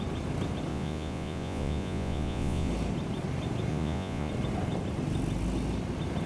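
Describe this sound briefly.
Heavy diesel road-construction machinery running steadily, a low engine rumble from the motor grader and the water tanker truck working the gravel. The rumble swells deeper a few times.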